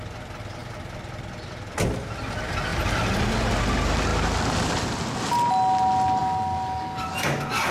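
Small van engine pulling away: a sharp thud, then a rumble that swells as the vehicle drives off. Then a two-note car horn sounds in one long honk of about two seconds.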